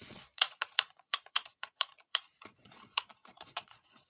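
Plastic rocker buttons of a car power-window switch panel clicking as they are pressed, about ten sharp clicks at roughly two to three a second.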